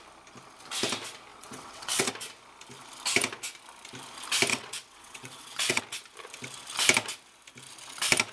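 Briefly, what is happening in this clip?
Bottle corking machine cycling steadily.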